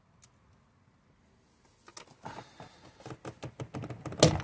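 Small clicks and rattles of a dropped screw being fished out of a car door and handled, with a sharper knock near the end. Almost nothing is heard for the first two seconds.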